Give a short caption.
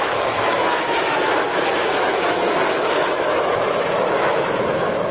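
Four F/A-18 Hornet jets flying past.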